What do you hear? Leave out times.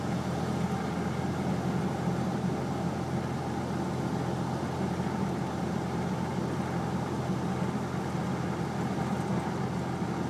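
Auster light aircraft's piston engine and propeller running in flight, a steady drone with an even rush of air noise.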